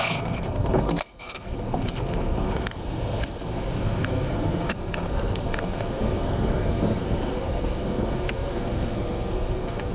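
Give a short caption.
Car moving slowly along a rough dirt track: a steady rumble of engine and tyres heard from inside the cabin, with scattered clicks and knocks.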